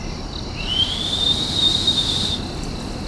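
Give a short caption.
A person whistling three long notes with long pauses between them.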